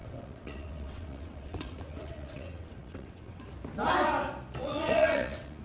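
Men's voices calling out twice about three and a half and four and a half seconds in during a doubles badminton rally, in a large hall. Earlier there are a few faint sharp clicks of rackets hitting the shuttlecock over a steady low hum.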